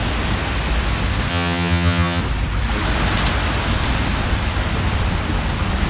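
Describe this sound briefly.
Small waves washing onto a sandy beach.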